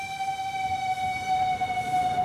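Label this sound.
train horn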